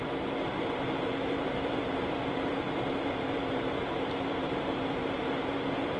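Steady jet-engine and ventilation noise inside an airliner cabin while taxiing, with a constant low hum running under an even hiss.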